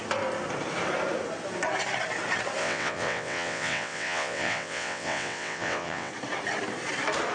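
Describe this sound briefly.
Hot oil sizzling in a large metal cooking pot while a long metal ladle stirs and scrapes it, with sharp clanks of the ladle against the pot now and then.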